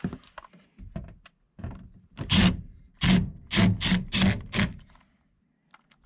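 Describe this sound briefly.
Milwaukee cordless drill-driver driving the screws of a Bryant air handler's sheet-metal access panel, in several short bursts, with knocks and scrapes of the metal panel in between.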